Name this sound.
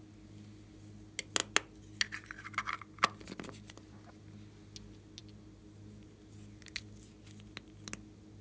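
plastic containers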